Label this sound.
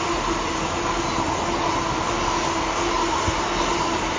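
freight train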